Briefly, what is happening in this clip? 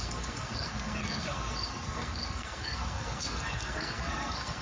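Insects chirping steadily.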